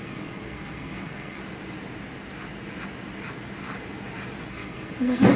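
Graphite pencil scratching faintly on sketchbook paper as light outline strokes are drawn. A brief, louder sound comes near the end.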